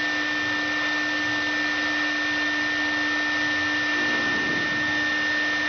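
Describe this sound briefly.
CNC wood router's spindle running at high speed and engraving into a wood board: a steady high whine and a lower hum over a continuous rushing noise.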